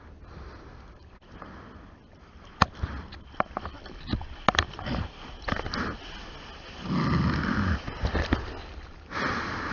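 Seawater splashing and slapping close against a camera riding just above the surface, with a run of sharp knocks from water striking it and two longer rushes of whitewash near the end.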